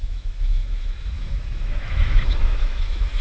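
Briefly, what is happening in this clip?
Wind buffeting a helmet-mounted camera's microphone while skiing downhill.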